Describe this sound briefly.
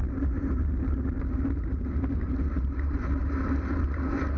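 Loud, steady wind rush buffeting the microphone of a bike-mounted GoPro on a road bike descending at speed, a heavy low rumble with road noise underneath.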